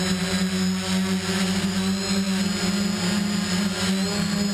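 Quadcopter's electric motors and propellers heard from the onboard camera: a steady drone with a high whine above it, shifting slightly in pitch as the throttle changes.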